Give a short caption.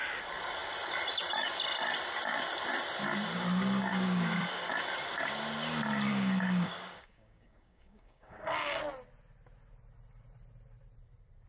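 Red deer stags roaring in the rut.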